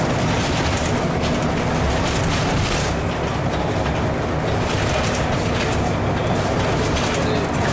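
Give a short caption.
Scania N94UD bus under way, heard from inside the passenger saloon: the engine and driveline run with a steady low drone. The body and fittings keep up an irregular rattling and clattering.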